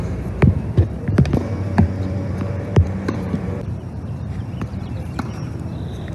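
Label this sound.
knocks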